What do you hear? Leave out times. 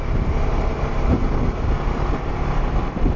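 Motorcycle on the move: a TVS Apache RR 310's single-cylinder engine running steadily at road speed, under a loud, even road and wind rush.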